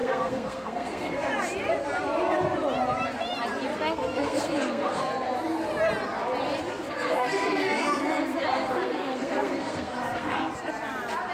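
Overlapping chatter of a group of small children and adults, with high children's voices rising and falling over the babble.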